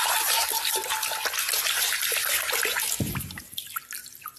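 A hand sloshing and swishing muddy water around in a plastic basin, with splashes. About three and a half seconds in the sloshing dies down to a few drips as a wet toy train engine is lifted out of the water.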